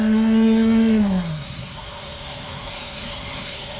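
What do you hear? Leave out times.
Model Pitts biplane's engine running in flight.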